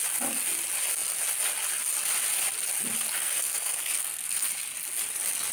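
Disposable plastic gloves crinkling and rubbing in wet, dye-coated hair as the hair dye is worked in by hand, an irregular soft rustle.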